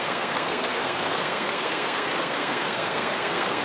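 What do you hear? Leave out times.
Steady rain falling, an unbroken hiss of many drops with no change in strength.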